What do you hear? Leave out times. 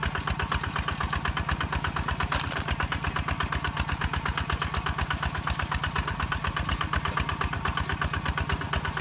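Kubota ZT 155 DI walking tractor's single-cylinder diesel engine running steadily with an even, rapid chugging beat while it pulls a ridging plough through soil.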